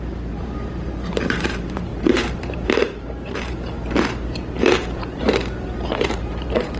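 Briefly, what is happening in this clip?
Crispy deep-fried pork belly crackling crunching.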